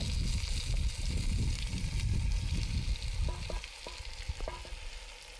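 Pork chops sizzling in hot olive oil in a cast-iron Dutch oven as a breadcrumb mixture is poured over them, under a low rumble; the sound gets quieter after about four seconds.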